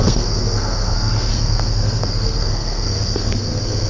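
Steady high-pitched chirring of crickets in the background, with a faint low hum underneath.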